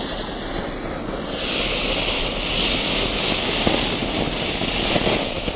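Two ground fountain fireworks spraying sparks with a steady hiss, which grows much louder about one and a half seconds in, with a few crackles near the middle.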